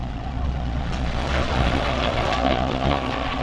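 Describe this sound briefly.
Heavy diesel earthmoving machinery running steadily.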